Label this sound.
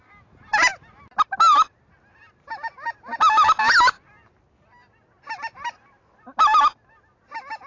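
goose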